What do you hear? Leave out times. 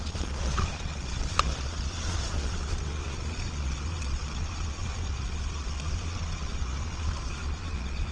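A steady low rumble of outdoor background noise.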